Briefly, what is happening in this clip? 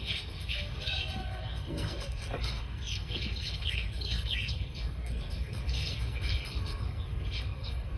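Birds chirping in quick runs of short, high repeated notes.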